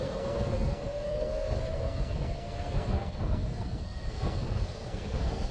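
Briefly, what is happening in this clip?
Electric dirt bike riding, its motor whine slowly rising in pitch as it gathers speed, over a heavy rumble of wind on the microphone.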